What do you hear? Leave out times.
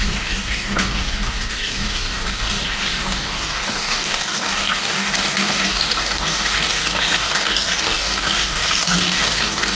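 Thin stream of water from a wall fountain's spout splashing steadily into a stone basin.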